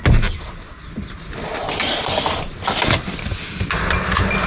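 A thump, then scattered sharp clicks and knocks, with a low steady hum coming in after about a second and a half.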